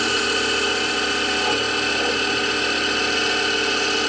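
Microlux 7x16 mini lathe running at a steady speed while turning a small aluminium part. It makes a steady machine whine that does not change in pitch or level.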